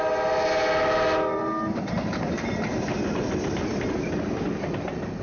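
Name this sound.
locomotive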